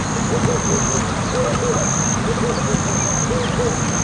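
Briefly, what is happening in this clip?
Nature ambience.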